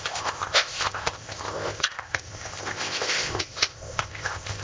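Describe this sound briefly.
Irregular knocks, clicks and clatter of camping gear being handled and packed by hand, among it the metal frame of a folding camp chair.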